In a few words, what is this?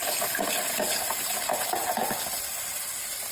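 water tap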